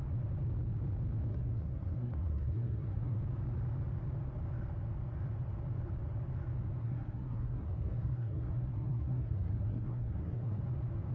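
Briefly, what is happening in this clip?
Steady, loud low rumbling noise that runs unchanged, with a fainter hiss above it.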